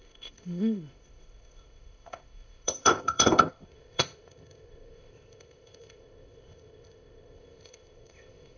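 Kitchenware clinking against glass: a quick cluster of sharp knocks and clinks that ring briefly, about three to four and a half seconds in. A faint steady hum follows.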